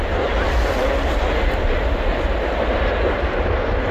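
Steady low rumbling roar with no breaks: wind buffeting the phone's microphone over the roar of an erupting lava fountain.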